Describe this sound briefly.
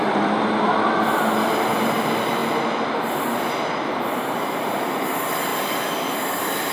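A two-car diesel multiple unit pulling out of the station, its diesel engine and wheels on the rails rumbling with a faint high wheel squeal. The sound slowly fades as the train draws away.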